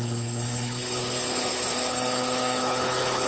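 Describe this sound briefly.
3D-printed duct fan driven by a brushless drone motor through an ESC, running loud with a whirring and a steady high whine.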